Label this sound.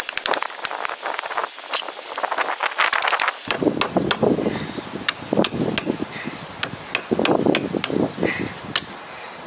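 ratchet wrench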